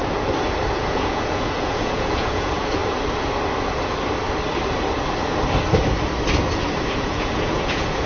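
Passenger train coach running along the track: a steady rumble of wheels on rail, with a short cluster of knocks from the wheels about six seconds in.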